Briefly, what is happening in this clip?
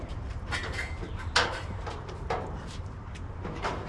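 Irregular clunks, knocks and scrapes of a bare steel car body being shifted by hand on its chassis and dolly.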